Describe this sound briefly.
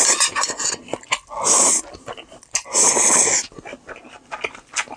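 Close-up eating of spicy instant ramen with chonggak (ponytail radish) kimchi: utensils clicking against the bowl, chewing and crunching.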